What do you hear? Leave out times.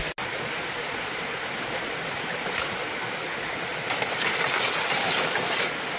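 Dry split bamboo slats rustling and knocking as they are handled and stepped on.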